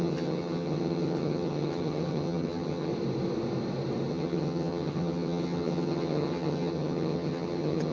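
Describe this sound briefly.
Steady drone of a jet bomber's engines heard inside the cockpit and fuselage, a constant low hum with a hiss over it, slowly growing louder.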